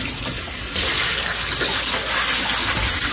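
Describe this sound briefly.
A pot of water at the boil bubbling faintly.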